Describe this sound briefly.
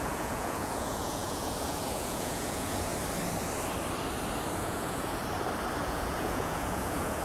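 Revson Fountain's many vertical water jets splashing steadily back into the pool, a constant rushing hiss.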